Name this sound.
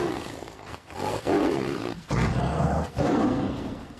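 animals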